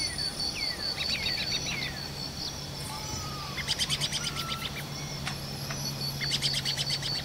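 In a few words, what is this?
insects and birds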